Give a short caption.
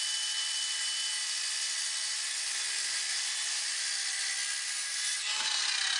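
Handheld Chicago Electric circular saw running steadily and cutting through plywood, a continuous high whine.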